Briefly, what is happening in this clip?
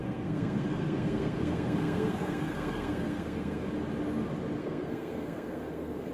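Recorded train sound played back over loudspeakers.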